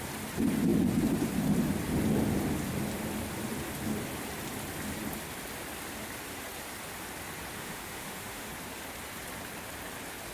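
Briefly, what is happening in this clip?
Heavy rain pouring steadily.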